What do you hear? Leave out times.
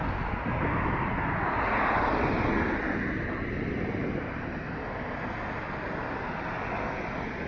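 Road traffic on a city street: cars passing one after another.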